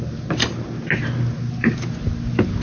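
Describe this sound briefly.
Footsteps climbing a wooden staircase onto a wooden deck: irregular knocks and clicks of boots on the boards, over a steady low rumble.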